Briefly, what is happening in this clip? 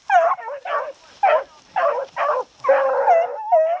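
A pack of beagles baying in full cry, many overlapping bays and yelps in quick succession, the sound of the hounds running a rabbit's scent trail.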